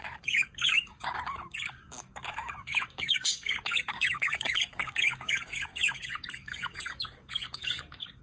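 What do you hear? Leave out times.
A flock of budgerigars chattering and warbling continuously, with frequent sharp squawks and chirps over the top.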